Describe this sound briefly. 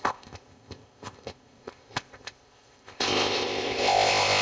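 Chainsaw bucking a felled tree trunk.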